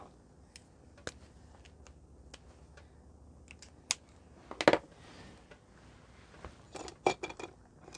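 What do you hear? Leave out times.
Pens and a pencil handled and set down on a desk: scattered sharp clicks and taps of pen barrels and caps.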